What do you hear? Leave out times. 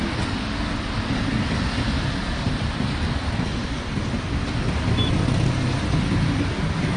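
Steady low rumble of street traffic, with no single event standing out.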